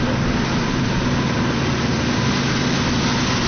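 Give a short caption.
Diesel engines of large harvest machinery running steadily, several engine tones overlapping.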